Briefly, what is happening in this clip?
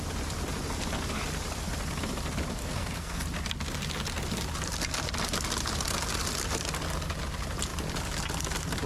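Small fishing boat's engine running steadily, with water splashing and rushing against the hull.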